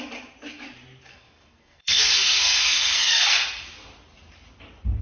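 Corded electric drill running at full speed, then released, its whine falling steadily in pitch as the motor winds down. A dull thump comes near the end.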